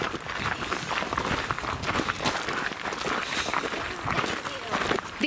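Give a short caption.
Footsteps crunching on a gravel trail as several people walk, a quick, steady patter of crunches close by.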